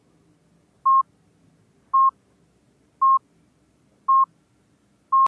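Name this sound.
siren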